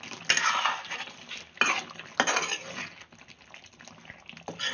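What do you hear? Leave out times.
Spatula scraping and stirring chicken curry in a metal kadai, over a soft sizzle of simmering gravy.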